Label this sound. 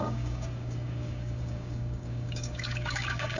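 liquid pouring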